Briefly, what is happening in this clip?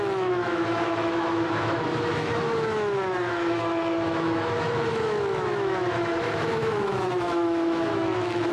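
Porsche 911 GT3 Cup race cars' flat-six engines at full throttle, passing one after another in a near-continuous stream, each engine note dropping in pitch as it goes by.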